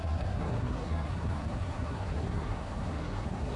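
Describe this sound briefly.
Outdoor ambience: a steady low rumble.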